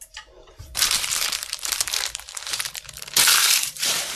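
Foil trading-card pack wrapper crinkling and crumpling in the hands. It starts about a second in, and the loudest burst of crackling comes about three and a half seconds in.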